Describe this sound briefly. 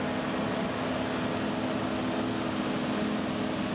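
John Deere 5830 self-propelled forage harvester running at working speed, its engine and chopper making a steady loud drone, with a tractor's diesel close alongside.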